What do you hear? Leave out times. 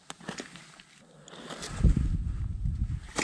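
Wind buffeting the microphone.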